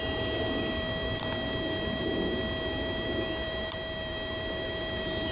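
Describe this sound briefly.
A Syrphus hoverfly "singing" while it sits still with its wings folded: a steady, high-pitched whine held on one pitch with overtones.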